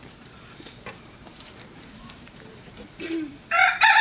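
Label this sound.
rooster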